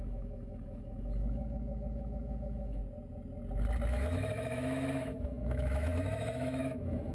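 1985 Pontiac Trans Am's V8 exhaust rumbling steadily, then revving up hard about halfway in: the pitch climbs twice with a short drop between, before settling back to a rumble near the end.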